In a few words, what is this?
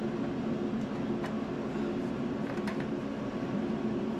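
machine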